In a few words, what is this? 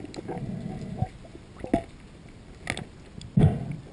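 underwater noise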